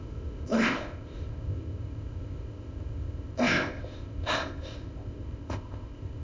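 A man breathing out hard with the effort of push-ups: a few sharp, loud breaths, some with a short grunt, the strongest about a second in and just before four seconds, with a smaller one soon after.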